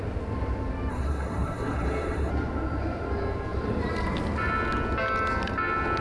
HKW, Tiergarten, Berlin, Germany - bittschoen mistergaddafi
a pass by FORMER WEST, a conference and exhibition in the HKW
Deutschland, European Union, March 2013